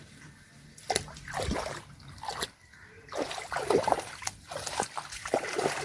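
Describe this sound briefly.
Footsteps splashing and sloshing irregularly through shallow muddy water.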